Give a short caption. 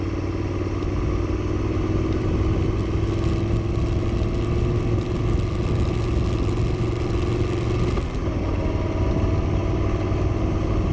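Moto Guzzi Stelvio's transverse V-twin engine running while the motorcycle is ridden along.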